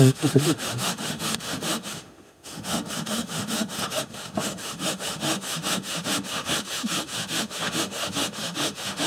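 Hand saw cutting through a damp birch log in quick, even strokes, with a short pause a little before two and a half seconds in.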